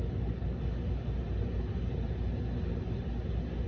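Steady low background hum and faint hiss of room tone, with no distinct sound events.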